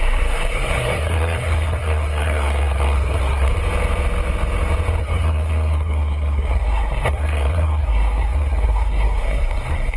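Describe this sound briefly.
BMW R1200RT's boxer-twin engine on the move through a run of bends, its pitch rising and falling with the throttle, over a heavy, steady rumble of wind on the fairing-mounted camera.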